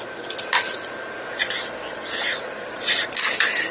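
Cardstock and craft supplies being handled on a desk: a sharp click about three-quarters of a second in, soft paper rustles, then a few quick clicks near the end.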